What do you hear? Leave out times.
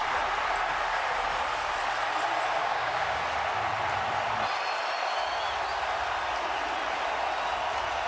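Arena crowd cheering steadily after a home basket.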